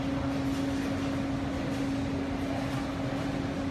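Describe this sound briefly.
Large 35 kg drum coffee roaster running: a steady mechanical hum with a constant low tone over an even whoosh of moving air.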